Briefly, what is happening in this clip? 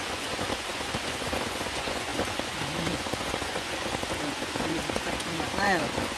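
Heavy rain falling steadily, a constant even hiss with no let-up.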